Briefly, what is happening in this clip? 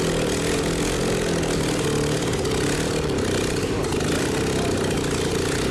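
Four-stroke petrol engine on a test stand, its pistons fitted with rubber piston rings, running steadily.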